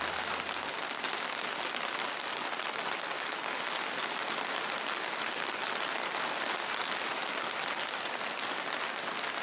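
Steady rain falling, a dense hiss full of small crackling drop impacts, easing off slightly near the end.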